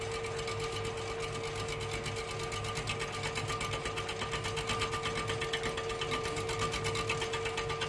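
Homemade lathe driven by a washing-machine motor, spinning a motorcycle piston in a 4-inch lathe chuck while the cutting tool faces the crown flat: a steady motor hum with a fast, even chatter from the cut.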